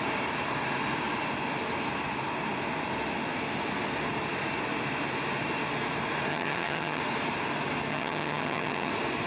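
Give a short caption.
Airliner jet engines idling on the ramp: a steady, even rush with a thin high whine, from a Boeing 737-800's CFM56 engines at taxi idle.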